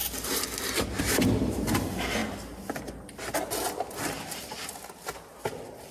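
Scuffing, rubbing and knocking of someone climbing a ladder out of an underground bunker, with one sharp knock about one and a half seconds in, the handling sounds thinning out near the end.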